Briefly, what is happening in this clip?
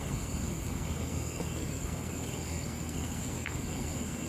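Steady high chirring of summer insects over a low, even rush of river water, with a few faint clicks.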